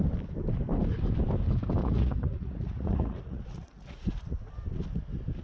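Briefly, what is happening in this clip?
Gusty wind buffeting the microphone.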